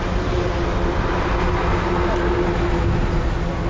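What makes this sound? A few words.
ambient noise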